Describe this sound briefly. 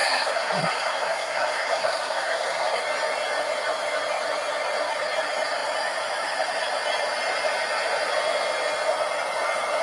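Marvy Uchida embossing heat gun blowing steadily, a constant whooshing fan and air noise, drying wet matte medium on a paper collage.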